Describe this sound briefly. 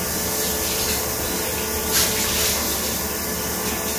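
Bathroom basin tap running, the stream splashing into the ceramic sink and over hands rinsing beneath it.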